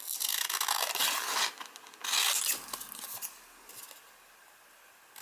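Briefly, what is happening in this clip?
Scissors cutting through stiff paper: a series of snips and short cutting runs, bunched together with brief pauses between them.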